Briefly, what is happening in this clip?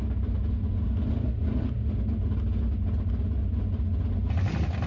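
Drag race car's engine heard from inside the cockpit, running with a heavy low rumble and revved up and down several times.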